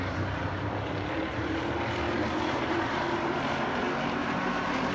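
Engines of a small pack of sportsman-class stock cars running around a short oval track, a loud steady drone.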